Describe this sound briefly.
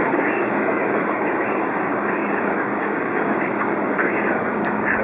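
Double-stack container freight train running past, a steady rumble of its cars on the rails.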